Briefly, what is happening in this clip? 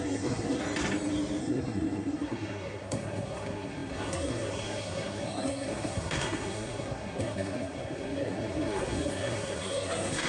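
Industrial bread plant machinery running, including a conical dough rounder and conveyors.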